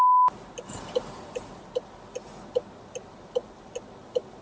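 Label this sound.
turn signal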